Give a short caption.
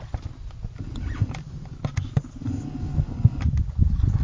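Wolves growling and scuffling in brush, an irregular low rumble broken by many sharp clicks and snaps.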